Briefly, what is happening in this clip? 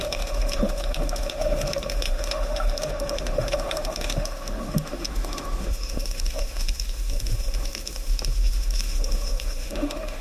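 Underwater sound picked up by a snorkelling camera.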